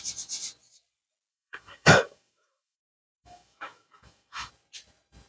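A single short cough from a man about two seconds in, followed by faint scattered ticks of chalk on a blackboard.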